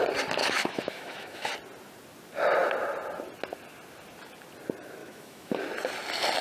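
A walker's heavy breathing, with two loud puffed breaths, mixed with footsteps in dry leaf litter and sharp snaps of twigs underfoot. The crunching and rustling get busier near the end.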